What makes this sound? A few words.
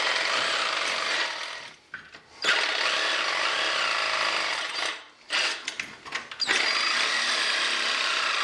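oscillating tool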